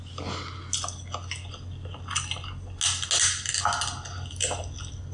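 Close-miked mukbang eating sounds: seafood shells cracking and being pulled apart, with wet chewing. A louder cluster of crackles comes about three seconds in.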